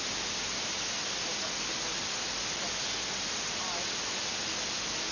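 Steady, even hiss-like background noise of a football match broadcast, with faint voices in it.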